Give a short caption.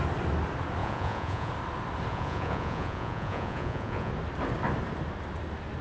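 City tram passing close along its rails, amid a steady rumble of street traffic.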